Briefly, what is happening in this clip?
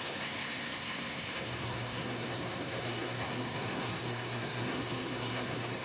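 Powermatic 143 14-inch vertical band saw switched on and running with a steady hum.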